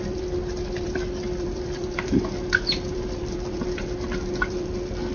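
Mostly near silence over a faint steady hum, with a few soft taps and wet plops as a silicone spatula scrapes mashed potatoes out of a stainless steel bowl into a glass casserole dish; the clearest taps come about two seconds in.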